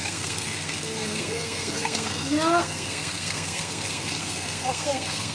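Electric foot spa bath running: a steady low hum under churning, trickling water.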